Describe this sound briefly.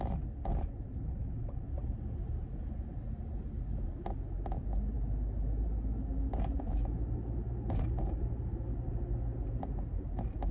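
Steady low road and engine rumble inside the cabin of a moving 2012 Toyota RAV4.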